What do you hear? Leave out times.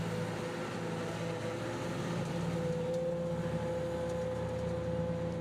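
New Holland T6070 tractor and the trailed JF1050 forage harvester it drives, running steadily while chopping grass and blowing it into a trailer, with a John Deere 6620 tractor running alongside. It is a continuous machine drone with several steady tones.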